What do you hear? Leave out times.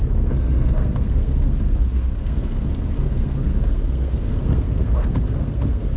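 Car driving: a steady low rumble of engine and road noise, heard from inside the cabin, with a few faint ticks.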